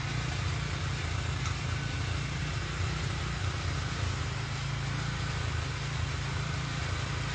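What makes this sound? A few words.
engine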